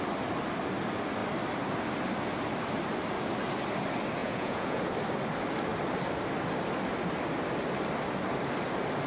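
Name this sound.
rushing water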